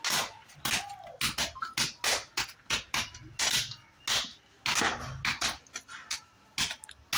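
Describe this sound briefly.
A heavy knife chopping and cutting raw meat on a wooden stump chopping block.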